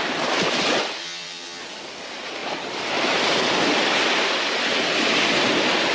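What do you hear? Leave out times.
Small surf waves breaking and washing up the sand.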